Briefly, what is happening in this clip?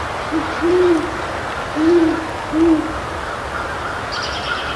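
Great horned owl hooting.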